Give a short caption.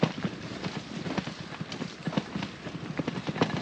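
Loaded touring bicycle rolling over a bumpy, wet gravel path, with irregular knocks and rattles from the bike and its load on each bump.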